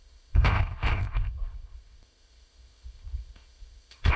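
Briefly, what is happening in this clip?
Football shots hitting the goal, where the camera is fixed to the net.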